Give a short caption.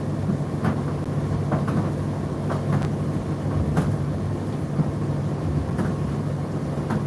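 Indesit IDC8T3 condenser tumble dryer running: a steady motor and fan hum, with the load tumbling in the drum and giving irregular light clicks and knocks.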